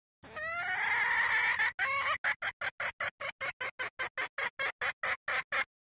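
Female red junglefowl calling: a drawn-out call that rises in pitch, starting about half a second in, then a run of quick clucks, about five a second. It is the hen's call that draws males.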